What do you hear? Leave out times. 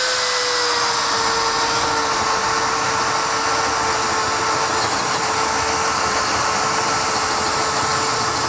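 Bosch GSB 185-LI 18 V cordless drill boring a hole with a 22 mm spade bit in angelim hardwood.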